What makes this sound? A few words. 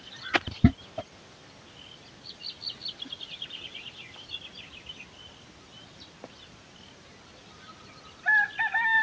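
rooster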